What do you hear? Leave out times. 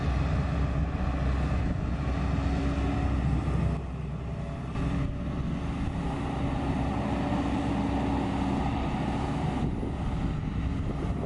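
JCB JS210 NLC tracked excavator digging soil, its diesel engine running steadily under load.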